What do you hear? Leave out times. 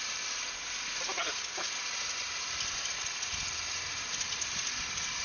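Homemade gasifier's blower running with a steady whirring hiss as it pushes smoky gas out through the flare stack, with scattered light clicks and crackles over it.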